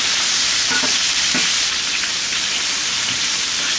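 Skin-on chicken thighs with shallots, garlic and thyme sizzling steadily in oil in an enamelled cast-iron braiser over high heat. Metal tongs move the food around the pan, giving a couple of faint clicks.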